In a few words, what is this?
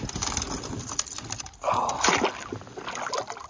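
water splashing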